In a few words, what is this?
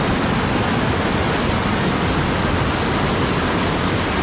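river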